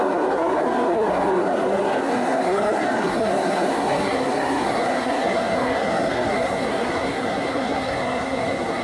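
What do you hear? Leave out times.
NJ Transit commuter train of Comet coaches: a steady rumble and hum from the rail cars that slowly fades.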